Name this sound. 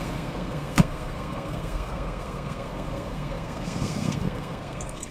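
hum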